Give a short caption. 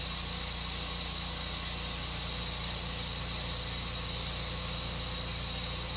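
Tru-Cut sawmill running steadily: a constant engine hum under a steady high-pitched whine.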